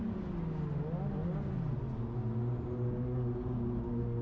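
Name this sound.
race car engine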